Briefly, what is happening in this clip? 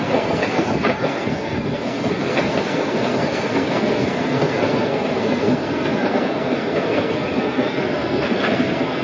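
Coaches of a 750 mm narrow-gauge train rolling past close by, wheels clicking over the rail joints with short metallic ringing tones in a regular rhythm.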